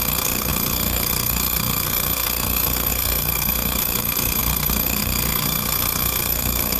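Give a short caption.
Loud, steady mechanical running sound with a fast, even rattle low down; it does not change.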